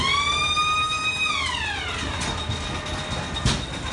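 A siren-like wail inside a ghost train rises quickly, holds for about a second and a half, then slides down and fades. Under it the ride car rumbles along its track, and a sharp knock comes near the end.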